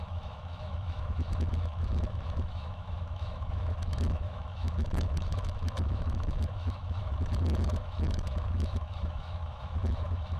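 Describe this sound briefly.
Mountain bike ridden at speed, heard on the rider's camera: heavy wind rumble on the microphone with constant rattling and knocking from the bike over rough ground.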